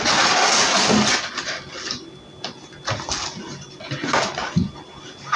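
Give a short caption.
A paperboard takeout box and its paper liner being worked open by hand.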